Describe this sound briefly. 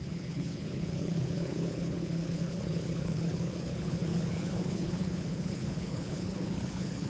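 A steady low mechanical hum, continuous and even throughout.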